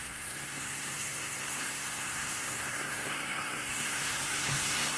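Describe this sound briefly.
Vegetables and spaghetti squash sizzling steadily in an electric skillet while being stirred with a silicone spatula, with faint soft scrapes of the stirring.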